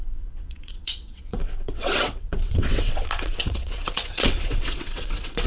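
Clear plastic shrink wrap being torn and peeled off a sealed trading card box, crinkling and rustling. It is mostly quiet at first with a single click, and the crinkling starts about one and a half seconds in.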